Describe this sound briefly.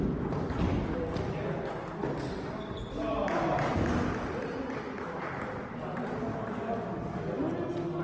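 Celluloid-type table tennis balls clicking off bats and the table in rallies, a quick run of short knocks, over indistinct voices talking in a large hall.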